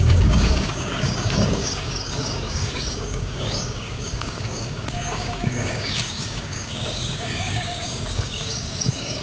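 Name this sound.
birds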